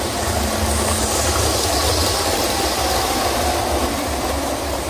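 Hornby OO gauge Class 390 Pendolino model train running along the track, a steady rumble of motor and wheels on rails that grows louder as it nears and is loudest about two seconds in.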